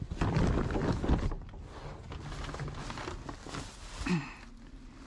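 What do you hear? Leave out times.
Rummaging through a dumpster's contents.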